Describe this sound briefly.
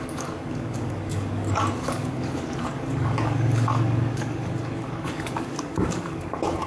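Hands squelching and slapping a thick yogurt-and-spice marinade into a raw leg of mutton in a plastic tub, with scattered wet smacks and knocks.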